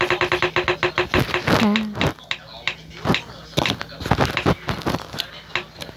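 Spinning prize-wheel app ticking as the wheel passes each slice: rapid clicks that slow and spread out as the wheel coasts to a stop.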